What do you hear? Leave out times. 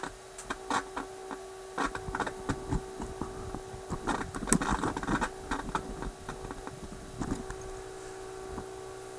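Philips 922 vacuum tube radio running: a steady hum and a mid-pitched tone from the set.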